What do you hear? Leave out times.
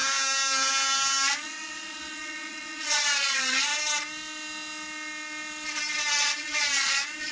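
Cordless mini rotary engraving pen whining steadily as its fine burr carves into a wooden knife handle. Its pitch drops again and again, with a hissing grind, each time the bit bites into the wood.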